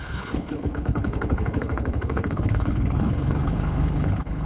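Mobile pressure washer's engine running just after being pull-started, firing in a rapid, even chug that is unsteady for the first couple of seconds and then settles to a steady speed.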